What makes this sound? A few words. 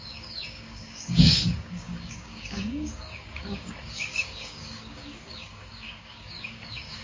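bird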